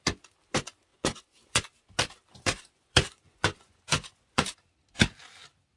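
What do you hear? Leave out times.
A short-handled digging tool chopping into hard-packed clay soil.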